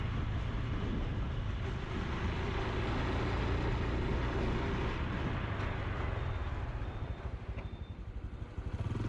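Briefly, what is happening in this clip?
Honda Super Cub C125's 125 cc single-cylinder engine and exhaust running under way, mixed with wind and road noise.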